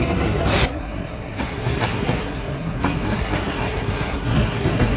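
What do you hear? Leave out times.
Kintetsu electric train running on the rails as it approaches the platform: a steady low rumble with some clatter of wheels over the track.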